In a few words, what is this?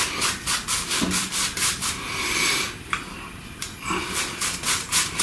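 shaving brush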